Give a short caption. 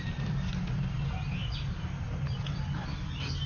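Outdoor ambience with birds chirping over a steady low hum.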